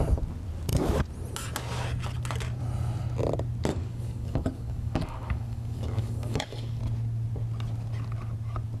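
An FX Crown PCP air rifle being handled as its metal action is lifted out of the laminated wooden stock: scattered clicks, knocks and scrapes of metal against wood, over a steady low hum.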